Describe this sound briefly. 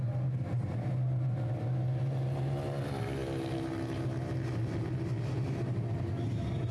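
Drag-race motorcycle engines revving hard over a steady low drone, their pitch climbing and dropping several times.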